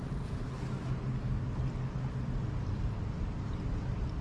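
Steady low hum of a boat motor, with wind and moving water on the microphone.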